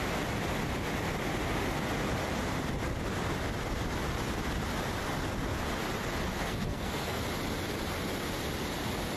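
A fast, silt-laden mountain stream rushing over boulders: a loud, steady wash of white water.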